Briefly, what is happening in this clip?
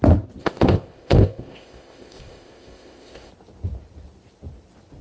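Repeated knocking and thumping as the roach packaging is tapped against a container to shake the nymphs out.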